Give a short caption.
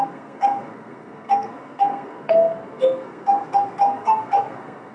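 Small handmade kalimba keyring, its metal tines plucked by thumbs one note at a time in a simple tune.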